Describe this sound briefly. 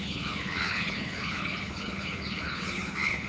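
A dense, unbroken chorus of many short animal calls over a steady low hum of the surrounding city.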